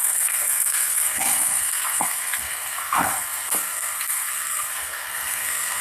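Sliced onions sizzling in hot oil in a pan, with a steady high hiss, while a wooden spatula stirs them and gives scattered clicks and scrapes against the pan.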